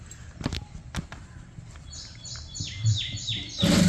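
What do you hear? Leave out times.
Fabric being handled with a couple of sharp clicks.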